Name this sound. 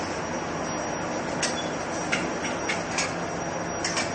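packaging machine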